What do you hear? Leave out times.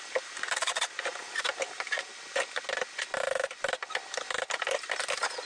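Irregular clicks, taps and knocks of hand tools and loosened wooden boards as an old painted wooden Adirondack chair is taken apart.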